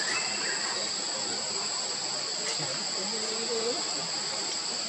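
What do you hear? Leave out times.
Steady high-pitched insect chorus holding two high pitches.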